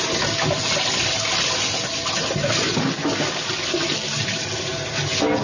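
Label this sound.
water tap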